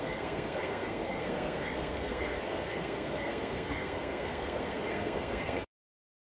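Steady outdoor rush of a shallow rocky river with some wind rumble, and faint high chirps every second or so. It cuts off suddenly to silence about five and a half seconds in.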